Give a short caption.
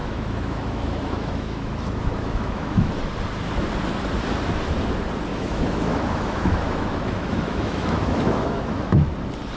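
Small surf breaking and washing up a sandy beach, swelling and easing, with wind buffeting the microphone.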